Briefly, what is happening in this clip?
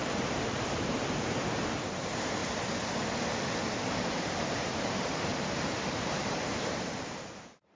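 Whitewater river rapids rushing loudly and steadily over rocks.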